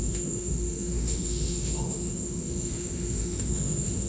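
Steady low hum in a parked car's cabin with a continuous high-pitched trill over it, and a single sharp click near the end.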